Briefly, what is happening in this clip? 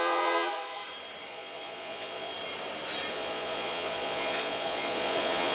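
Union Pacific SD70M locomotive's Nathan K3HA air horn sounding two long blasts.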